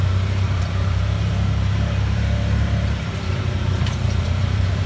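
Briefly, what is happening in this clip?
Off-road vehicle engine running steadily as it drives along a bumpy dirt trail.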